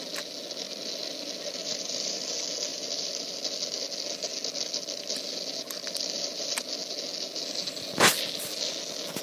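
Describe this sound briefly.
Steady hiss.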